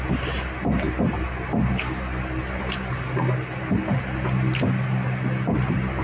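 Eating by hand from steel plates: fingers scraping and mixing rice against the metal, and chewing, in irregular short clicks and smacks over a steady low hum.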